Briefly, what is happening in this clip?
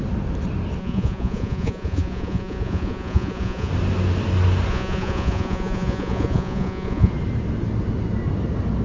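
Steady low outdoor background rumble.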